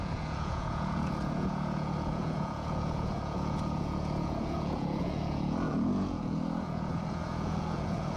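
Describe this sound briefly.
Dirt bike engine running under way, its pitch rising and falling as the rider works the throttle and gears.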